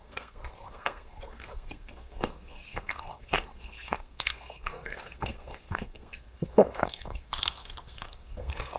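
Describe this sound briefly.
Close-miked biting and chewing of crispy fried churros: a steady run of crunches and crackles.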